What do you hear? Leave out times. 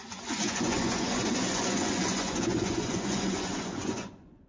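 Brushless electric track drive motors and gearboxes of a remote-control crawler mower running as the tracked machine drives, with a fast mechanical rattle.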